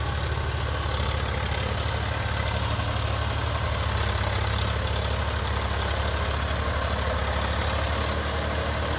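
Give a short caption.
Diesel tractor engine running at a steady low speed, a constant low drone with no change in pitch.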